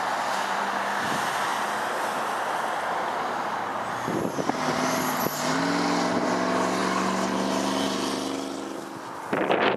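Road traffic noise from a nearby highway. About halfway through, a heavy road vehicle's engine pulls away, rising in pitch and then holding steady for a few seconds. Near the end, wind buffets the microphone in strong gusts.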